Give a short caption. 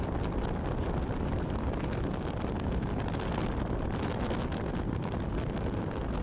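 Steady rush of wind buffeting the microphone over the road and engine noise of a follow vehicle driving behind a cyclist.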